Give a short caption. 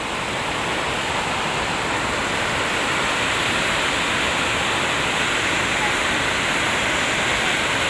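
Water rushing over a river weir.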